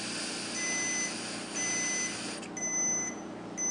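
Handheld AlcoHawk breathalyzer beeping about once a second while a man blows a steady breath into its mouthpiece. The blowing stops about three seconds in, and the beeps keep going as the unit takes its reading.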